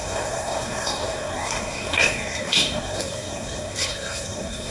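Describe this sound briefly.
Metal spoon clinking sharply against a stainless steel saucepan a few times.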